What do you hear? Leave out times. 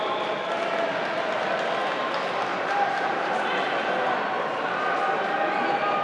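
A man talking over a public-address system, with a steady background of crowd and rink noise.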